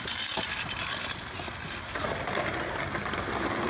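Skateboard wheels rolling over a concrete skate park surface in a steady rumble, growing somewhat louder in the second half as the board comes closer, with a sharp click about half a second in.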